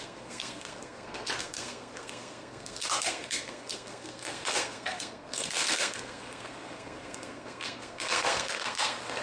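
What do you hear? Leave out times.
Irregular handling noises: knocks, clicks and short rustles of objects being moved about, uneven in loudness.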